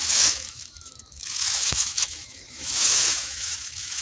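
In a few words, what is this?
vegetation rustling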